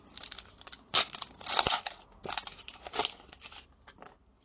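Foil trading-card booster pack wrapper being torn open and crinkled by hand: a run of crackles and crinkles, loudest between one and two seconds in, dying away near the end.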